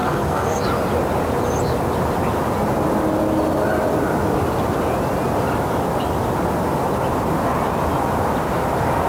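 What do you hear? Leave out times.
Steady low rumble of road traffic crossing the tracks and distant diesel locomotives approaching, with a few faint bird calls.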